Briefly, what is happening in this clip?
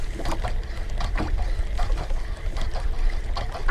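Water lapping and slapping against the hull of a small fishing boat: irregular light splashes and ticks over a steady low rumble.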